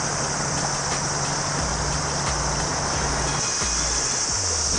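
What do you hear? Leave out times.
Steady, high-pitched chorus of insects over the rushing of flowing river water.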